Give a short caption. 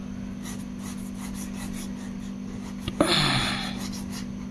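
Red felt-tip pen scratching back and forth on paper in quick strokes, in several runs, as it colours in a drawing.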